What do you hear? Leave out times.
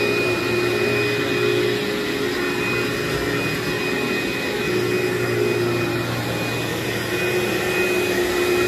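Upright vacuum cleaner running steadily while pushed back and forth over carpet, its motor tone shifting slightly in pitch now and then as it moves.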